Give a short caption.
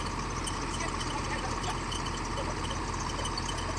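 Pettibone telehandler's diesel engine running steadily, a constant low hum, with rain hiss and water dripping and trickling off the machine in small scattered ticks.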